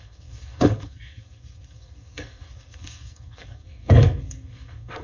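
Two dull knocks from kitchen handling, about three seconds apart, the second louder with a short ringing tail, and a few faint taps in between.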